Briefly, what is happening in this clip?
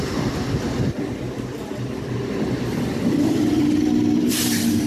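Electric multiple unit local train running past along the platform, its coaches and wheels rumbling steadily on the rails.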